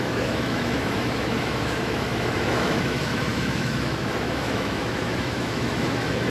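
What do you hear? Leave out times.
Steady running noise of an industrial honey-extraction line, its machinery droning with a constant low hum.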